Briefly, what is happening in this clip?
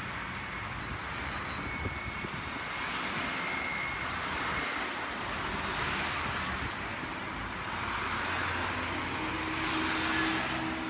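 Road traffic: cars and other motor vehicles running and passing along a busy street, a steady wash of engine and tyre noise with engine tones rising and fading as vehicles go by.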